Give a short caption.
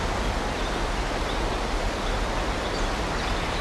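Steady outdoor ambience: an even hiss over a low rumble, with faint, scattered short chirps and ticks from small creatures.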